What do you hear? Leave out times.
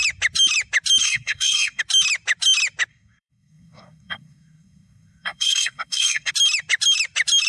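Grey francolin calling.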